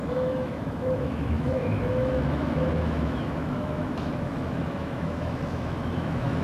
France, Ille, Emetteur de cris / Bird signal blaster - Emetteur de cris / Bird signal blaster
At the post office square, scaring bird calls blast from a loudspeaker, wanting to repel inviding starlings.
Ille-sur-Têt, France